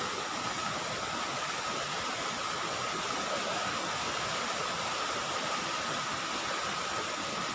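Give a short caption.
Steady hiss of rain and rushing water after a downpour.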